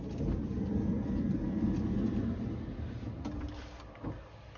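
A car running with a low rumble that is loud for the first few seconds and then fades away.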